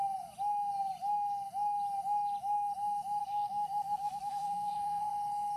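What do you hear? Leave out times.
Owl hoots mimicking a car's rear parking sensor.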